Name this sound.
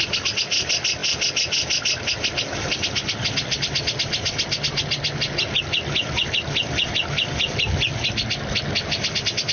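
bulbul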